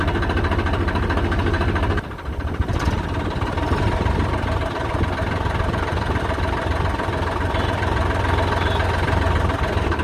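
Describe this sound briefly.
Tractor engine running steadily at idle, with two brief dips.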